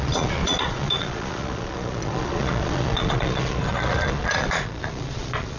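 Metal parts and tools clinking and knocking against each other in scattered sharp clinks, in small clusters, over a steady low hum.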